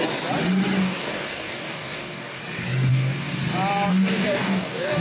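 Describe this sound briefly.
Off-road 4x4 pickup engine revving in repeated bursts under load as the truck climbs and scrabbles over dirt and roots.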